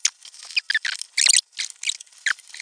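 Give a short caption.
Handling noise: a quick, irregular run of short scratches and rustles from hands working with cables, a cloth measuring tape and paper.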